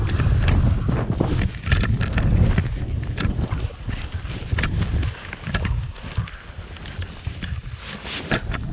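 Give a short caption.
Wind rumbling on the camera's microphone while skis run through powder and chopped snow, hissing and scraping, with repeated short sharp knocks and clatters from the skis and poles.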